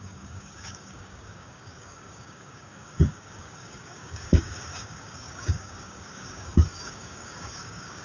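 Four dull thuds as a wooden post is driven down into a hole in the soil, the second and last the heaviest.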